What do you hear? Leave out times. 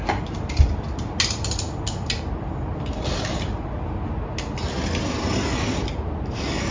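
Cardboard shipping box being opened and unpacked by hand: scattered knocks and taps on the cardboard, with several stretches of rustling as crumpled packing paper and a plastic-wrapped item are pulled out.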